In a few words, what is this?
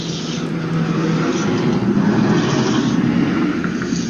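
broom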